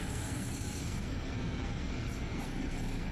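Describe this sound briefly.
Siemens Vectron electric locomotive of class 386 passing at the head of a freight train, with the steady rumble of wagons rolling on the rails.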